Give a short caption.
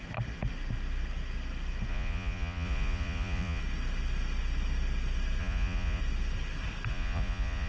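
Jet ski running steadily across the water, heard as a steady low noise with a faint high whine.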